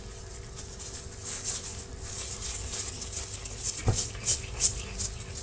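A hand mixing and pressing pempek dough into dry flour in a metal bowl: a run of short scratchy rustles, with one sharp knock about three and a half seconds in.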